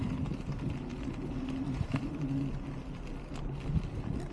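Three-wheeled adaptive mountain bike riding over a rough dirt trail: tyres rolling on dirt and stones, with scattered knocks and rattles from the bike and a low hum that rises and falls.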